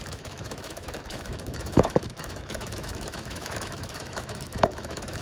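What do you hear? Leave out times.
Steady mechanical whirring and rattling of a toy's turning gears.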